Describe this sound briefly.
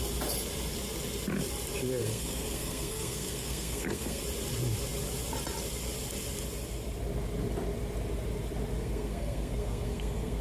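Sliced meat sizzling on a tabletop Korean barbecue grill, with a couple of sharp clicks from metal tongs.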